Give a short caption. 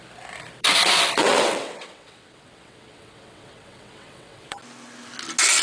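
A balloon bursting as wedges on a lever press into it.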